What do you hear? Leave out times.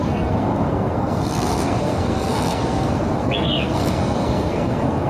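Steady low rumble of distant traffic.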